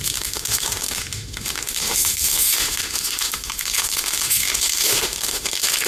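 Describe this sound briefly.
Foil wrapper of a Pokémon trading card booster pack being torn open and crinkled by hand.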